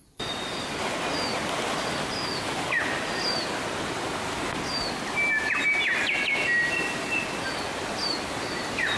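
Birds calling over a steady rushing outdoor background: short falling chirps repeated every half second or so, with a burst of varied whistled notes around the middle. One sharp click about halfway through.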